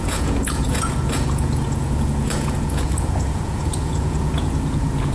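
A wooden skewer dipping and stirring in a cup of sour dipping sauce: faint scattered wet clicks over a steady low hum.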